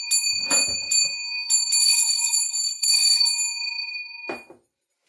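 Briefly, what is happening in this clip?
A small metal handbell rung steadily and rapidly.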